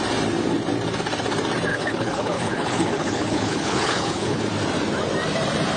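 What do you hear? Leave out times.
Mi-17-type military transport helicopter flying low and coming in to land, its rotor and turbines making a loud, steady noise.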